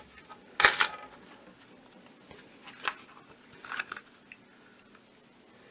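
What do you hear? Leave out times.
Metal spatula scraping under a flexible TPU 3D print and prying it off a printer bed covered in packing tape.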